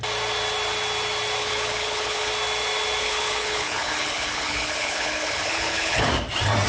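Electric drill with a step bit (Unibit) boring holes in a steel mount plate: the motor runs steadily for about six seconds, its pitch dropping partway through as the bit loads up. A sharp click comes just before it starts, and a loud clatter comes near the end as it stops.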